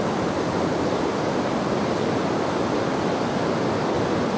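Steady rush of river rapids, water running over rocks in a shallow riffle.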